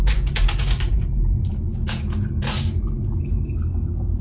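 Paper template being ripped off rows of small nails in a wooden board: a quick run of crackling tears in the first second, then two more tears about two and nearly three seconds in, over a steady low hum.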